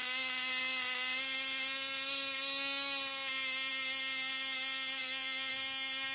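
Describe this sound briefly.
A 0.1 cc nano model diesel engine: a series of sharp clicks.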